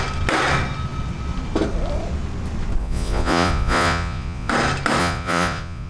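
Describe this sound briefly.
Hammer striking a wooden block held against metal exhaust tips, knocking the tips onto the car's exhaust pipes.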